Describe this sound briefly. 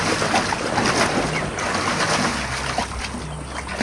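Water splashing and churning as a wildebeest thrashes in a river, held by a crocodile.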